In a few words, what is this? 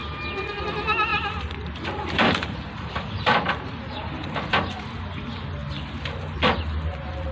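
animal call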